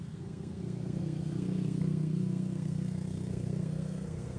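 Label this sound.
vehicle engine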